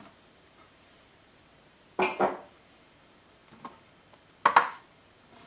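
Glass jars being moved about and set down on a shelf, knocking and clinking against one another, with two louder double knocks about two and four and a half seconds in.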